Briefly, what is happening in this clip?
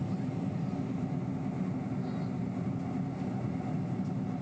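Steady drone of an airliner's jet engines and rushing air, heard inside the passenger cabin.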